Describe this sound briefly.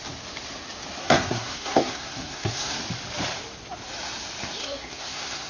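Dry fan palm fronds rustling and crackling as they are handled and dragged, with several sharp crackles at intervals, over indistinct voices.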